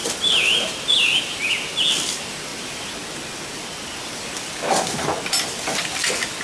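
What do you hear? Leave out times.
Scattered knocks and scrapes as a log is pried and rolled by hand with a peavey, the wooden handle and steel hook clunking against the log.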